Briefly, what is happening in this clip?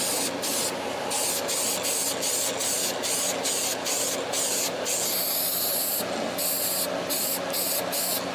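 Steady spraying hiss over a low, even motor hum.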